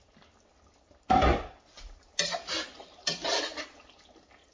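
A metal pot lid clanks down once, loudly, about a second in. A spoon then stirs and scrapes twice through the chicken and chickpea curry in the stainless steel pot.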